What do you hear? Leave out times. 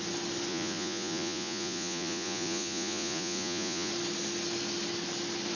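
Small soda blasting unit fed by an air compressor, spraying compressed air and baking soda onto a wooden nightstand to strip the finish: a steady, even hiss, with a steady low hum underneath.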